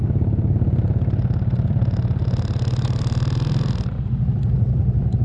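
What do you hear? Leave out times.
Loaded logging truck's engine running as it crawls along a muddy dirt road: a steady low drone, with a higher hiss that cuts in and out several times.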